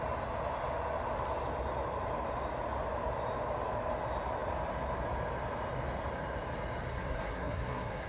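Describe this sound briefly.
Container freight train rolling past: a continuous, even rumble of wagon wheels on the rails, with a steady high whine from the wheels.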